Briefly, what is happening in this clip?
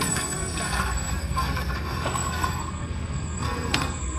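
Rear-loading garbage truck (Wayne Curbtender body on a CCC cab-over chassis) with its engine running steadily at a distance.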